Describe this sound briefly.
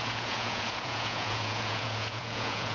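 Fountain with several aerated jets splashing down into a round stone basin and spilling over its rim into a pool below, a steady, dense rush of falling water. A low hum runs underneath it, swelling and fading.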